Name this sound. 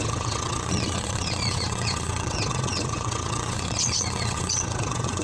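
engine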